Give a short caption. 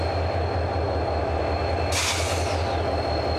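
Diesel locomotives hauling a ballast train at low speed, with a steady low engine rumble and the noise of the passing train.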